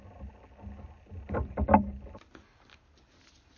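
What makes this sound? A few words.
paper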